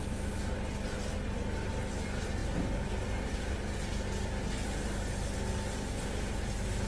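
Steady low mechanical hum with a faint constant tone above it, unchanging throughout.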